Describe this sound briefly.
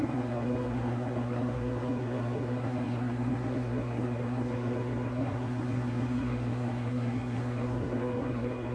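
Washing machine drum and belt pulley turning on a broken drum bearing.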